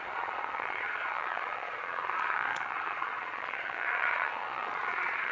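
Airbus A330-300's twin turbofan engines running at high power as the airliner speeds down the runway: a steady rushing jet roar with a thin fan whine, swelling and easing. A few faint, short high ticks sit near the start and around two and a half seconds in.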